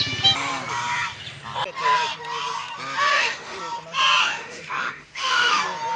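Geese honking: a run of loud, repeated honks about a second apart.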